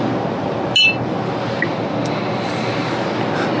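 Steady background hiss with one short, bright high-pitched ping about a second in. A man's voice starts a greeting at the very end.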